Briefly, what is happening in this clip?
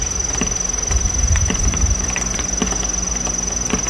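Irregular drips of rainwater ticking and tapping on a plastic tarp.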